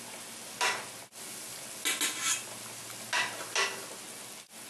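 Metal tongs clinking against a stainless steel pan while chicken pieces are lifted out of the broth: about six sharp clinks, a few ringing briefly.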